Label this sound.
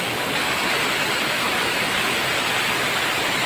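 chainsaw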